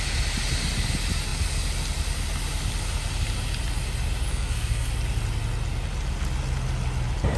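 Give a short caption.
A steady low rumble of wind.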